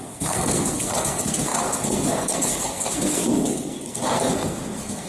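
Hoofbeats of a grey horse cantering on soft indoor-arena footing, dull thuds in the canter rhythm that grow louder about half a second in as the horse comes closer. The loudest thud comes about three and a half seconds in as it lands after a show jump.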